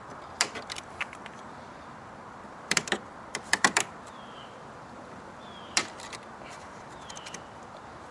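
Scissors snipping through plastic cable ties, sharp snaps and clicks in small clusters: about half a second in, from about two and a half to four seconds in, and again between five and a half and seven and a half seconds in.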